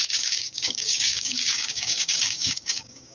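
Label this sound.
cable stripping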